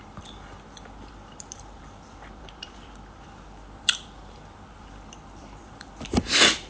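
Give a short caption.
Crunchy chewing close to a phone microphone, in scattered bursts of short crunches and clicks with quiet stretches between.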